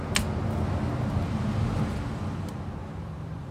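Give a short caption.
Sharp clicks and taps of a phone battery being pulled free of its adhesive and lifted out of a vivo Y91's frame.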